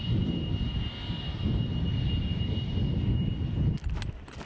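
A handheld blower runs steadily with a thin high whine, clearing dirt off the top of a concrete foundation wall, and cuts off about four seconds in. Strong wind rumbles on the microphone throughout, and a few light clicks follow the blower.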